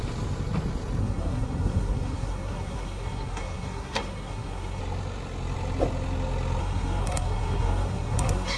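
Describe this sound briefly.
JCB backhoe loader's diesel engine running steadily as it digs and loads soil, with a tractor's diesel engine idling alongside.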